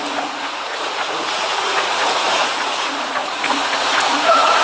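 Pool water sloshing and splashing as an elephant wades through it: a steady rushing that grows slowly louder.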